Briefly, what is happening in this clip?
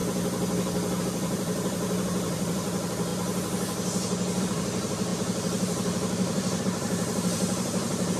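Air compressor running with a steady motor hum that holds the same pitch throughout.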